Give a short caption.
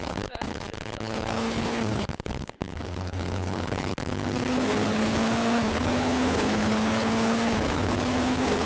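Rally car engine heard from inside the cabin at full stage pace, revving up and dropping back repeatedly as the driver accelerates and shifts through the gears.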